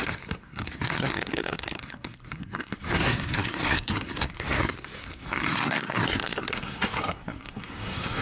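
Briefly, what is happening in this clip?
Plastic bag of bait sardines crinkling and rustling in irregular bursts as it is opened and handled and a sardine is pulled out.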